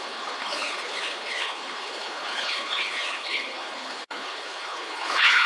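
Small birds chirping over a steady hiss, then near the end a short, loud, harsh macaw squawk.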